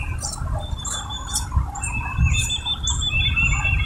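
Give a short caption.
Many small birds chirping and twittering.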